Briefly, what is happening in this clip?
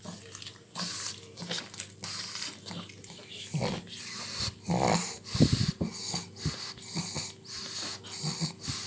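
Ten-day-old pug puppies suckling at their mother: many quick smacking clicks, with a few short squeaks and grunts.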